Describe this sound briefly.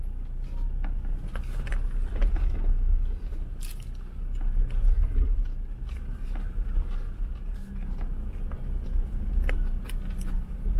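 Jeep Wrangler driving on a snowy off-road track: a steady low engine and tyre rumble, with scattered knocks and rattles from the rough going.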